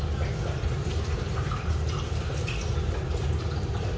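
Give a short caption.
Rottweiler puppies eating dry kibble from metal pans on a tile floor: scattered crunches and sharp clicks over a steady low hum.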